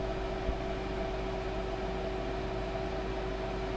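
Steady background hiss and electrical hum with a constant low tone, and a faint knock about half a second in.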